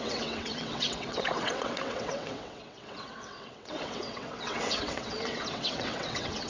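Small birds chirping in many short calls over a steady outdoor background hiss, quieter for about a second midway.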